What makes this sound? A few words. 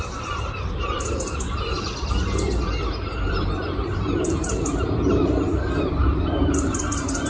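bird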